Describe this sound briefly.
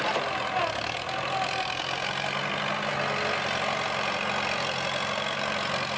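Farm tractors fitted with hydraulic grab loaders, their engines running steadily as they work.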